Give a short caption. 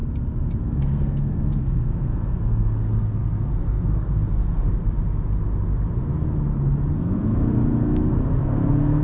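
Toyota Camry XV80 hybrid with its 2.5-litre four-cylinder, on the move: a steady low road and engine rumble. The engine note rises and falls several times.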